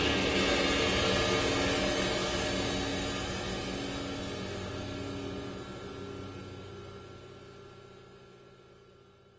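Final chord of a rock track ringing out: a sustained, noisy wash with a few held tones that fades away steadily over about ten seconds.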